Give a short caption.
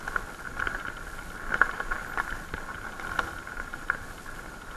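Haibike Sduro e-mountain bike rolling along a gravel track: steady tyre noise on loose stones, with scattered sharp clicks and knocks from stones and the bike's frame.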